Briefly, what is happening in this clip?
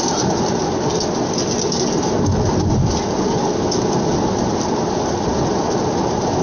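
Tesla Model Y Performance driving on a wet road.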